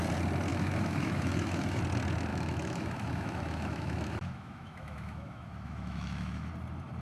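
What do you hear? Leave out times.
Diesel engine of an OT-64 SKOT eight-wheeled armoured personnel carrier running under way across dirt.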